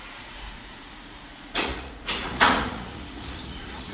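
Ceccato Antares rollover car wash running, heard from inside the car: a low steady hum, then about two seconds in three swishes of the red-and-white side brushes sweeping against the car, the third the loudest.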